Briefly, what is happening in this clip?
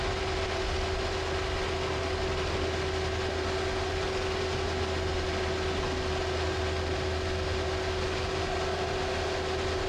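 Takeuchi TB260 mini excavator's diesel engine running steadily up close while the machine digs, a constant low drone with a steady humming tone over it.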